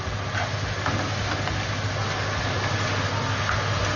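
Chicken and vegetables sizzling in a hot stir-fry pan over a gas flame, with a metal spoon scraping and clicking against the pan now and then. A steady low hum runs underneath.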